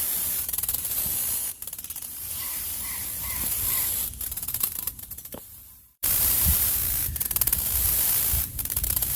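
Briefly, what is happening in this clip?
High-pitched, rapidly pulsing insect buzz in the background, with a low rumble of wind or handling on the microphone.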